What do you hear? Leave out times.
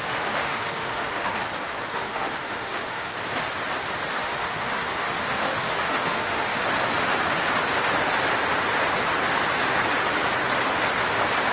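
Steady rain falling on leafy trees and shrubs, an even dense patter that grows gradually louder.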